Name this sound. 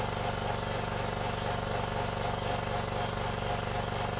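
hydraulic press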